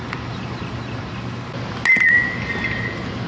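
A baseball struck by a metal bat about one and a half seconds in: a sharp crack followed by a ringing ping that fades over about a second, a ground ball hit for fielding practice.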